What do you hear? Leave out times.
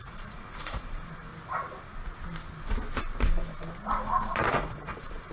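Hands handling clear plastic trading-card holders and sleeves: crinkly plastic rustles with scattered sharp clicks and taps.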